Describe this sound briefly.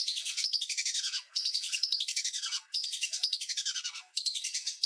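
Whistling duck (belibis) calling.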